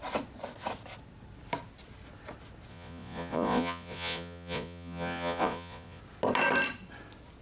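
Short rubbing and scraping strokes as a leather belt is worked over a wooden board, then a metal hand tool is put down with a clatter and brief ringing about six and a half seconds in.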